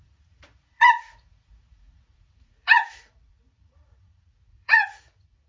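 A woman imitating a dog on command: three short, high-pitched barks, about two seconds apart.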